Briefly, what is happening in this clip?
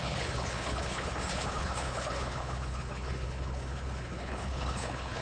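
Small crawler bulldozer's diesel engine running steadily as it pushes soil.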